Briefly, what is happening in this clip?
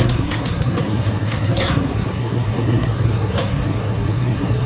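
Steady low mechanical hum of a running commercial gas grill and kitchen ventilation, with a few light clicks as bamboo yakitori skewers are turned on the grill's metal rails.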